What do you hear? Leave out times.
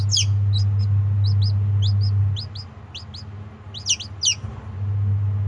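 Chicken chick peeping.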